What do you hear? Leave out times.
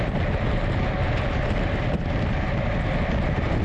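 Steady wind rush on the microphone and road-bike tyres humming on asphalt at about 55 km/h in a racing bunch.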